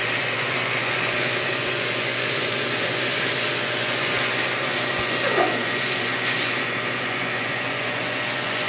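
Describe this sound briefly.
Bandsaw running and cutting an arc in a wooden board: a steady machine hum and cutting noise.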